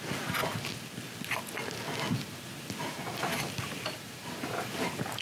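Small wood chisel scraping and paring a rifle stock's trigger-guard inlet: quiet, irregular light scrapes and small ticks of steel on wood.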